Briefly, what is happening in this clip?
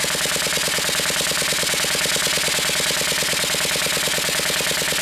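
Model steam engine running steadily.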